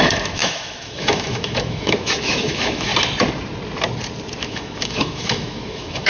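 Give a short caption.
Irregular plastic clicks and knocks as hands work among wiring and plastic parts in a car's engine bay.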